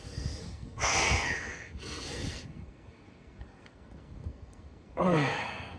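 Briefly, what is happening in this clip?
A man breathing hard and forcefully while straining through resistance-band reps.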